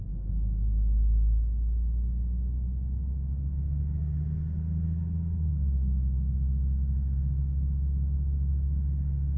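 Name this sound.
truck engine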